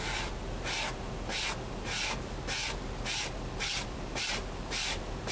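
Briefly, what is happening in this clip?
Soft clay slab being rubbed smooth over a mould with a round hand tool.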